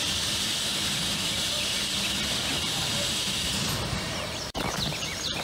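A Shay steam locomotive hissing steadily as it stands with steam up, with a low steady hum beneath. The hiss breaks off about three and a half seconds in, leaving a quieter stretch with a few faint clicks.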